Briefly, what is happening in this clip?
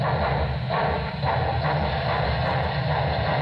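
Sound system of a Broadway Limited Imports HO-scale Norfolk and Western Y6 steam locomotive model.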